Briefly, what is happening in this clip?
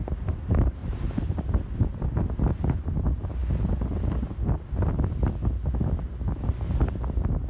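Strong wind buffeting the microphone on a moving ferry's open deck, a continuous low rumble and flutter, over the rush of the sea.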